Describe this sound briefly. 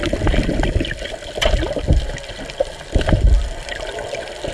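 Muffled water sloshing and bubbling heard from under the surface, with irregular low thumps and a few clicks.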